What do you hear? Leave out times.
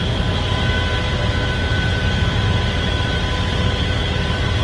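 Demolition excavator with a hydraulic shear attachment running: a steady, loud diesel and hydraulic drone with a few high steady tones over it, without clear impacts.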